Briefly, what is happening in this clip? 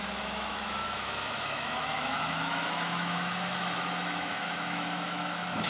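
Heavy diesel garbage trucks. First an automated side loader runs at the curb.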